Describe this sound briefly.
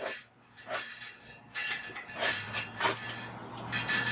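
Hand tools clicking and clinking against a bicycle's rear brake-arm clamp as it is unscrewed and taken off: many small, sharp metallic clicks in irregular runs.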